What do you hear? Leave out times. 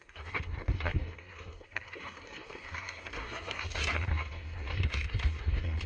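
Rushing whitewater and spray against a surfboard-mounted GoPro as the board rides a wave, with wind buffeting the microphone.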